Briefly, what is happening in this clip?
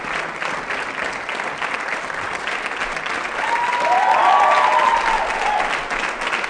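Audience applauding steadily.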